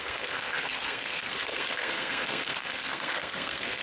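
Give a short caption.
Bicycle tyres rolling over a gravel trail strewn with dry fallen leaves: a steady, dense crunching and crackling.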